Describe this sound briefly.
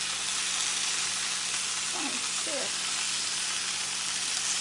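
Soy-sauce-marinated chicken drumsticks sizzling steadily in a frying pan as they pan-fry to a brown colour.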